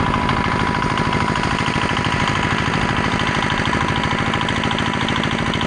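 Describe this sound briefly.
Homemade mini tractor's small engine running under load with a rapid, even beat as it drags hay, growing gradually fainter as it drives away across the field.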